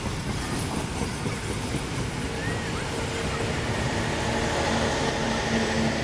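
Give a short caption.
Passenger train carriages rolling past on a curved track, a steady rumble of wheels on the rails.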